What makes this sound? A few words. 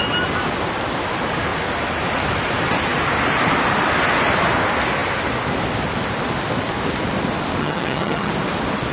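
garden ambience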